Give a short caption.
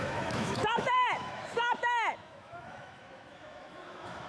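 Sneakers squeaking on a gym floor.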